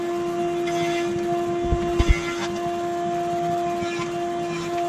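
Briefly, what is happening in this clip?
An aerosol can of WD-40 hissing in several short sprays onto a bare cast-iron engine block. Under the sprays, a motor runs with a steady hum that starts just as the sound begins.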